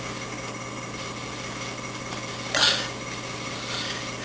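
Steady low hum of background room or recording noise, with one brief rustling knock nearly three seconds in.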